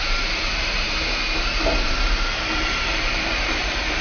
audresseles, rose des vents, wasserkocher
wasserkocher auf gasherd
fieldrecordings international: social ambiences/ listen to the people - in & outdoor nearfield recordings